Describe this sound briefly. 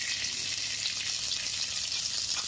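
Fresh curry leaves sizzling in hot coconut oil in a wok.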